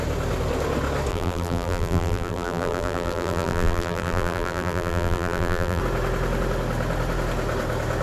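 Bus engine running steadily as the bus drives, an even low hum with no change in pitch.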